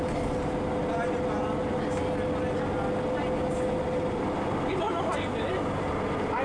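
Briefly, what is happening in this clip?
Interior of a 2015 Nova Bus LFS city bus under way: steady drone of the drivetrain and road noise, with a constant whine running through it.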